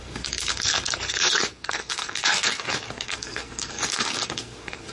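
Upper Deck hockey card pack wrapper being torn open and crinkled by hand, a run of crackling rustles with a brief pause about two seconds in.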